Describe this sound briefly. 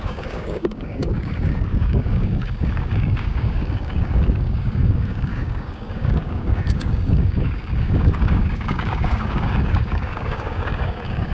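Wind buffeting the microphone and tyres rolling over dirt on a mountain bike ride, with scattered clicks and rattles from the bike.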